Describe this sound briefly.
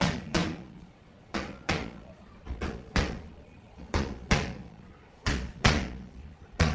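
Boxing gloves hitting focus mitts in quick combinations.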